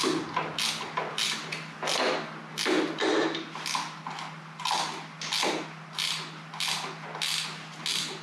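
Hand ratchet wrench being swung back and forth in short strokes, its pawl clicking about one and a half times a second as it backs a nut off a long stud. There is one louder metallic clank near the middle, over a faint steady hum.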